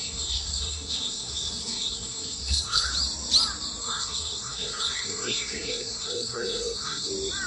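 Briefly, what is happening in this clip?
A steady chorus of crickets trilling, with birds calling over it.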